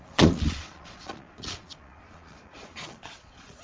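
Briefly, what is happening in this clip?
Thin dry lavash sheets rustling and crinkling as they are laid out and smoothed on a wooden board.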